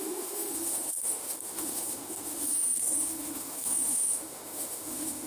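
Cut brush and branches crackling, with a few sharp snaps, under a Komatsu D85ESS-2 crawler bulldozer as it moves, over a steady low hum.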